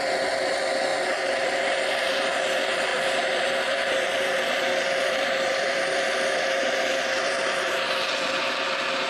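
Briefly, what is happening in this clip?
Oxy-fuel torch flame running steadily into a ceramic melting dish, heating it to melt the glaze: a continuous even hiss with a steady tone underneath.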